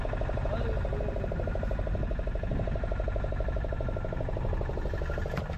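Fishing boat's engine running steadily with a fast, even pulse. A single sharp knock sounds near the end.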